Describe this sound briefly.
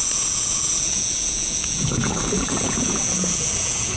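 Scuba diver breathing underwater through a regulator.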